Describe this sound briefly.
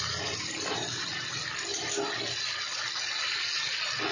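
Raw chicken pieces sizzling in hot oil and onion masala in a pan, a steady frying hiss.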